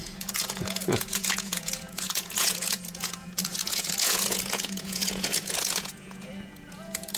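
The foil wrapper of a 2018 Panini Spectra football card pack crinkling as it is torn open and the cards are pulled out, in quick irregular crackles, loudest a little past the middle.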